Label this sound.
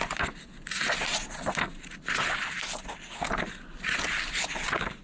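page turning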